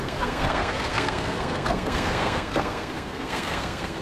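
Wind buffeting the microphone over a rough, choppy sea, with irregular splashes of water against a small boat's hull.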